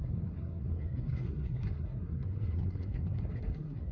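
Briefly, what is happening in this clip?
Car driving, heard inside the cabin.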